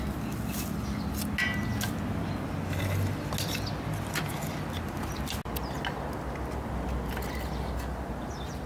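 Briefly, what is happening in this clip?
Dry sticks and pieces of wooden plank being laid onto a pile of dry grass kindling to build a fire: scattered light wooden knocks and rustles.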